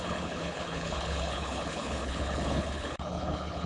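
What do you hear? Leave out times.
Heavy diesel engines of earthmoving machinery running steadily with a deep, constant hum.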